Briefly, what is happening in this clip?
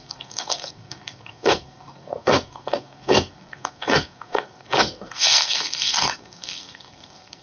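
Hands kneading and squeezing a thick lump of glitter- and clay-filled slime, giving rapid, irregular sticky crackles and clicks.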